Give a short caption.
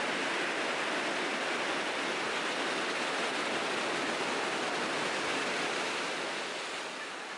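Ocean surf washing on the beach.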